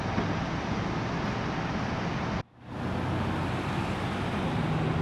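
Steady traffic and engine noise. It cuts out for a moment a little under three seconds in, then resumes, and a steady low engine hum sets in near the end, from the idling fire engine.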